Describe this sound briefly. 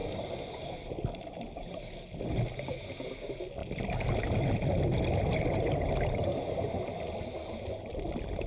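Scuba diver breathing through a regulator underwater.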